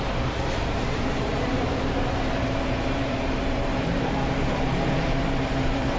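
Steady hum and rushing air of a shop's cooling equipment, with a constant low drone.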